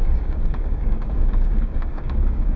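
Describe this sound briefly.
Steady low rumble of a car driving, its road and wind noise heard from inside the vehicle.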